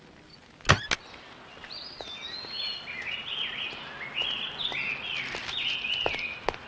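Birds chirping in a run of short rising and falling calls, after two sharp knocks about a second in; a few light clicks near the end.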